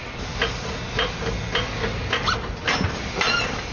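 Repeated sharp metal-on-metal clinks, roughly every half second, each with a short ring, from a threaded steel screw jack stand being worked loose from under a lowered SUV.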